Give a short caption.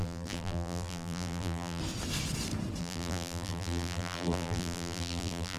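Rustling and handling of a zip-up tracksuit jacket.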